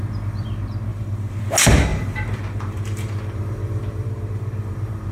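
A golf ball struck once with a 2-hybrid off a hitting mat in an indoor simulator bay: a single sharp crack about one and a half seconds in, with a short ring-out after it.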